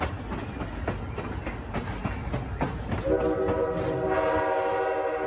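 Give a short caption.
Train rolling past with a low rumble and rapid wheel clicks.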